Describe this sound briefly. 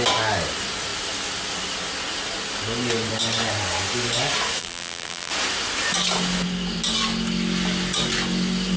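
Leafy greens sizzling as they are stir-fried in a metal wok.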